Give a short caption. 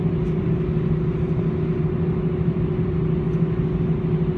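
Airbus A318's CFM56 engines at taxi idle, heard from inside the cabin: a steady hum with two steady tones over a low rumble from the taxiing aircraft.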